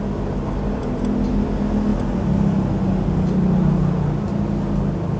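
A steady low hum over an even hiss, swelling a little in the middle. A few faint soft clicks come from a skewered chicken embryo egg being dipped in chili sauce.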